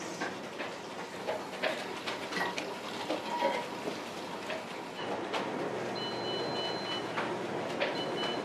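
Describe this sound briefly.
Bakery kitchen noise: a steady machine rumble with frequent knocks and clatter of metal loaf tins and baking trays as loaves are handled.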